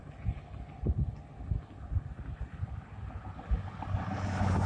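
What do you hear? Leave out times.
Wind buffeting the microphone in irregular gusts over road traffic noise.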